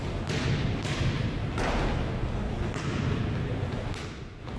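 Basketballs bouncing on a hardwood gym floor: about six sharp thuds at uneven intervals, echoing in the large hall.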